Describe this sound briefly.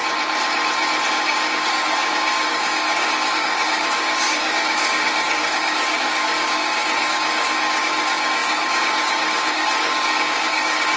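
Sieg SC4 bench lathe running under power while turning the eccentric sheave: a steady machine whine with a constant pitch.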